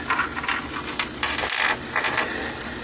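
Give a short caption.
Hamster gnawing and crunching a Cheez-It cheese cracker: irregular small crackly crunches and clicks.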